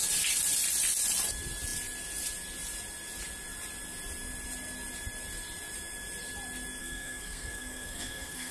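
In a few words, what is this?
rug scrubbing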